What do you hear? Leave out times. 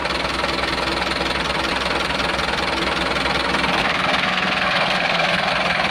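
Hyundai Coaster minibus's diesel engine being started: a few clicks, a short crank.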